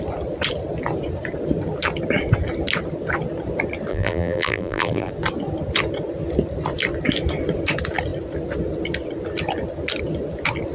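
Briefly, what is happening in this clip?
Close-miked eating sounds: chewing and wet mouth clicks on rice and pomfret curry, with soft squelching as fingers mash rice into the curry. There are many sharp, irregular clicks.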